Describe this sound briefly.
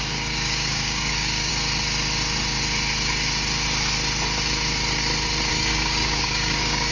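Aipower APW 4400 high-pressure washer running on its 459 cc engine, with the hiss of the water jet spraying over the steady engine note.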